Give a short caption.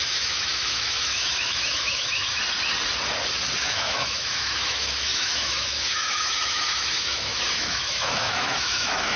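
Garden hose spray nozzle hissing as water soaks grass clippings packed into a plastic trash can. The spray swells and eases as it is moved about.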